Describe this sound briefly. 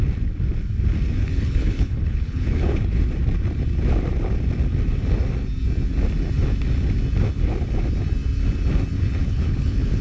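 Racing snowmobile running on lake ice, its engine mostly buried under heavy wind noise on the microphone.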